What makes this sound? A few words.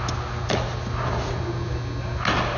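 baseball glove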